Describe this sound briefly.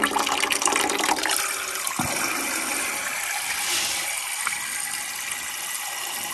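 Water pouring from the spout of a small Rinnai tankless water heater into a plastic bucket, a steady splashing rush.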